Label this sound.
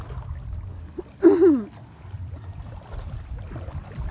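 wind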